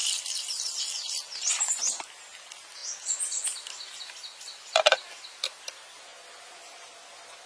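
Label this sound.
birdsong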